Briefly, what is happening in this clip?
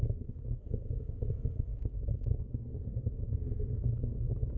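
Mountain bike being ridden: wind on the microphone and the rolling tyres make a steady low rumble, with light clicks and rattles from the bike.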